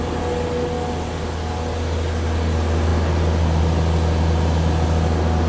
Combine harvester engine
Rec: C414, AB
QC, Canada